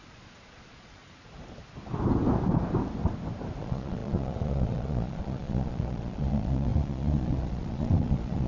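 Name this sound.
thunder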